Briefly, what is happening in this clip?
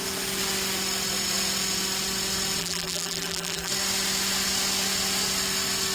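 Blade 300X electric RC helicopter in flight, its brushless motor and spinning rotor blades giving a steady hum.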